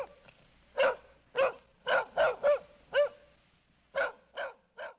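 Dog barking: about a dozen short, yelping barks, each rising and falling in pitch, coming in uneven bunches and stopping about four and a half seconds in.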